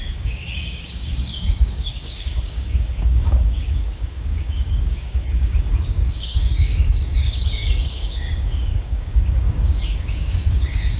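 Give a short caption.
Small birds singing and chirping over a low, uneven rumble, with a few faint clicks.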